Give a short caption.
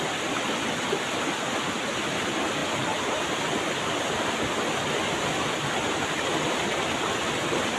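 Small forest waterfall and the rocky stream below it: water rushing steadily.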